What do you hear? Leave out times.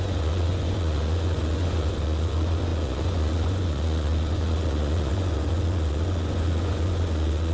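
Cessna 140A's air-cooled flat-four engine and propeller running steadily: a loud, even drone with a strong low hum that holds the same pitch throughout.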